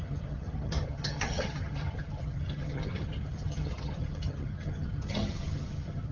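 Water running and dripping from boiled beet greens as they are strained and pressed, with scattered clicks of handling. There is a short gush about five seconds in and another near the end, over a steady low rumble.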